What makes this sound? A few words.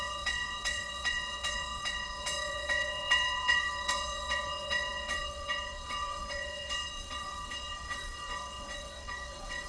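locomotive bell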